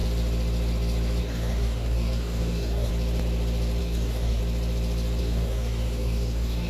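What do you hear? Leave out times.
A steady low mechanical hum made of several steady tones, unchanging throughout.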